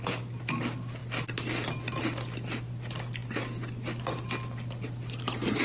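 Metal spoon clinking against glass cereal bowls a few times, each clink ringing briefly, with faint chewing and crunching of Apple Jacks cereal in milk in between. A steady low hum lies under it.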